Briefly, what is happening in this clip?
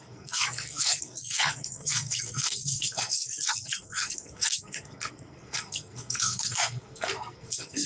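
Close-up chewing of raw beef and fresh vegetables: a fast, irregular run of short mouth clicks and crackles.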